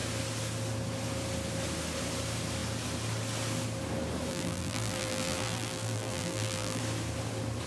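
Motorboat engines running steadily at speed, a constant drone under the rush and splash of water against the hull as the boat runs through rough sea, with wind noise.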